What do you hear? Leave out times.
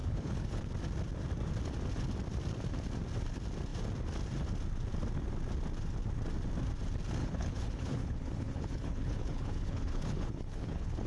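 Porsche Cayman GTS's 3.4-litre flat-six running at speed, heard from inside the cabin. Its note is buried in a steady, loud rumble of road and wind noise.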